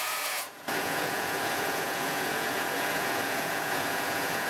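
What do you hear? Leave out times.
Benchtop belt sander running, with a small steel part ground against the belt.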